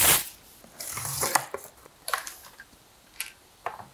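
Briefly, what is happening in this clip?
Unboxing noises from a monitor's cardboard box and plastic packaging: irregular rustling, crinkling and tearing of plastic wrap and cardboard flaps as the parts are pulled out.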